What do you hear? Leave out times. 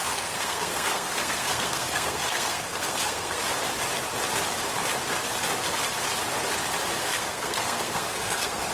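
A pond fountain's vertical water jet falling back onto the pond surface, making a steady, even splashing hiss.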